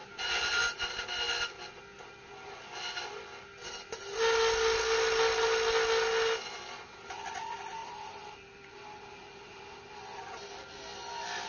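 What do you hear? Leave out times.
Wood lathe spinning a segmented wooden bowl while a gouge cuts the inside, in loud cutting passes that come and go over the motor's hum.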